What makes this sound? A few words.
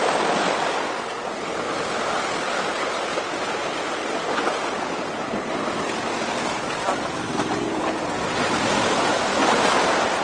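waves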